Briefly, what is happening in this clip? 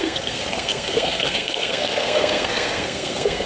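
Small sea waves lapping and splashing faintly against shoreline rocks.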